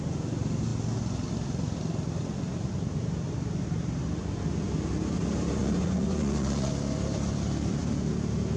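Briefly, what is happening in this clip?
Engine sound of passing motor vehicles.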